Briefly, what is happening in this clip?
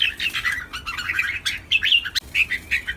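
Red-whiskered bulbul singing.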